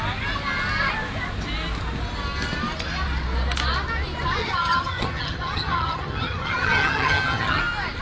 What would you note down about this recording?
In the park's kids game area, Traffic sound, The park gathers a lot of children every night